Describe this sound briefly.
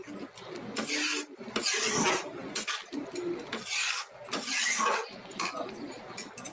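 Metal spatula scraping and clinking against a cooking pot while stirring a thick pea curry, a series of irregular strokes.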